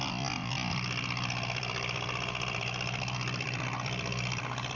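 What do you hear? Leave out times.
Four-cylinder Mitsubishi 4D31 diesel of a small wooden cargo boat running steadily under way, a low even drone, mixed with the rush and splash of the bow wave breaking along the hull.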